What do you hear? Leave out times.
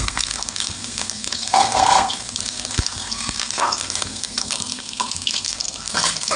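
Coconut slivers frying in hot ghee in an iron wok: a steady crackling sizzle.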